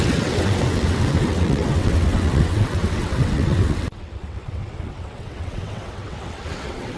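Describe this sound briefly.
Small North Sea waves breaking and washing up a sandy beach, with strong wind buffeting the microphone.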